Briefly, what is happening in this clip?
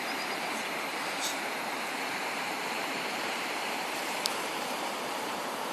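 Steady rushing of a river's flowing water.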